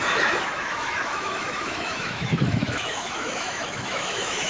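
Floodwater rushing over and through a submerged low bridge: a steady rushing noise, joined by a brief low rumble about halfway through.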